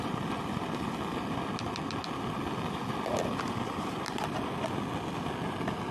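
A plastic spoon stirring rehydrated chicken curry in a plastic bowl, knocking against the bowl in a few light clicks, over a steady rushing noise.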